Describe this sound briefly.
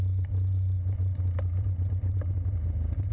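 Steady, loud low rumble and hum of a bicycle rolling along a wooden boardwalk, carried up the seat post into a seat-post-mounted GoPro, with scattered short clicks and rattles.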